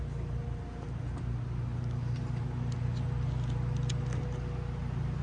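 A small engine running steadily with a low, even hum, a little stronger from about a second in, with a few light clicks over it.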